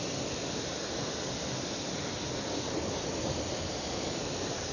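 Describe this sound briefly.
Pressure washer spraying through a bent wand onto a car wheel: a steady hiss of high-pressure water rinsing wheel cleaner off the wheel.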